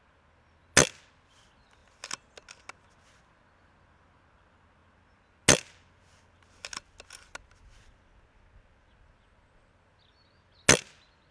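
Three shots from a BRK Brocock Ghost PCP bullpup air rifle, about five seconds apart. The first two are each followed about a second later by a few quick, fainter clicks as the action is cycled for the next pellet.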